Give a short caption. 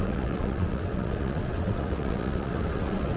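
E5-series Shinkansen train moving past along the platform: a steady running hum with a constant low tone under an even rushing noise.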